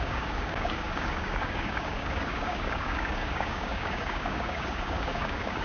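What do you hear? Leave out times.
Shallow creek water running over small rocks: a steady, even rush of water, with a low rumble underneath.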